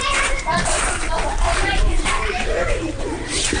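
Children playing on a playground, their voices and calls scattered and more distant than a close speaker.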